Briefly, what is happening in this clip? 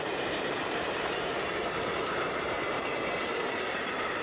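Freight train hauled by a DB Class 155 electric locomotive passing close at speed: a loud, steady rush of wheels on rail with the clickety-clack of wagons running over the rail joints.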